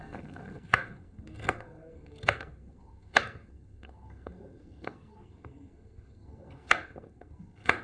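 Knife chopping vegetables on a cutting board: single sharp strokes about a second apart, four in a row, a pause of a few seconds, then two more.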